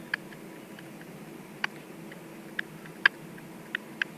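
Stylus tip tapping and clicking on a tablet screen while handwriting, about eight faint, irregular taps over low room hiss.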